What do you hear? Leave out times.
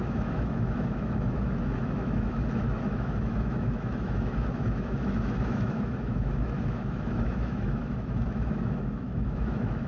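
Heavy rain falling on a car's roof and windshield, heard from inside the car as a steady hiss over a low, even rumble.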